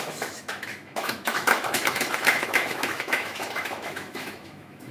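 A small audience applauding. The clapping starts suddenly, grows denser about a second in, and dies away near the end.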